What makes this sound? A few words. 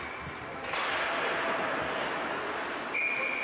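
tone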